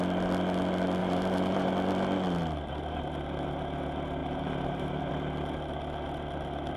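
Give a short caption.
Engine of the vehicle being driven, running while on the move. Its pitch climbs a little.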